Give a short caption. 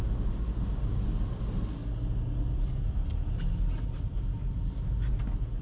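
2008 Audi A4 B8's 3.0 TDI V6 diesel engine pulling under way, heard from the cabin with road and tyre rumble.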